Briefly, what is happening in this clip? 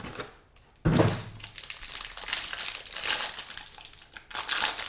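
Foil wrapper of a 2018 Panini Playbook football card pack being torn open and crinkled by hand as the cards are pulled out.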